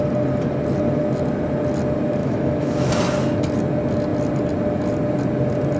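Steady cockpit noise of a Boeing 737-800 flight simulator, a constant hum under a hiss of airflow, with light clicks from the cockpit controls scattered through and a brief hiss about three seconds in.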